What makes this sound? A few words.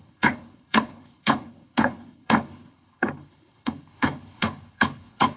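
hammer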